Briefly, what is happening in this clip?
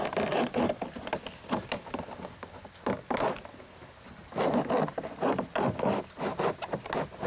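Vinyl J-channel rubbing, scraping and knocking against vinyl siding as it is worked into place, in an irregular run of rubs and light knocks.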